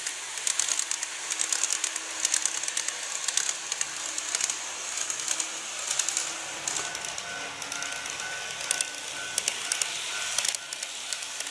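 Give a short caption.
N-gauge model trains running on track: a steady whirring hiss with fast, dense clicking of the small wheels over the rail joints.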